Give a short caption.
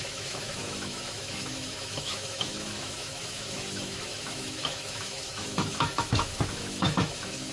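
A utensil stirring a thick, wet chicken stew in a pot, with a steady wet sizzle.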